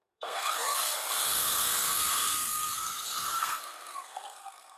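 MT Masaki MT-6800 cordless circular saw starting abruptly and cutting along a wooden board for about three seconds. It is then released and the blade winds down slowly, because the saw has no electric brake.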